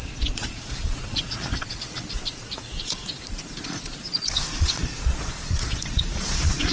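Spinning reel being cranked to retrieve a small spinner, with light irregular clicking and uneven low thumps on the microphone that grow stronger about halfway through.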